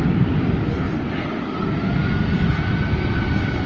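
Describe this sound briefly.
Malaysia Airlines Airbus A380's four Rolls-Royce Trent 900 jet engines running as the airliner moves along the runway.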